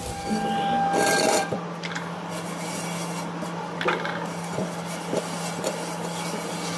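A hand rubbing and smoothing wet wall putty over the surface of a pot, with one brief louder scrape about a second in and a few faint taps later.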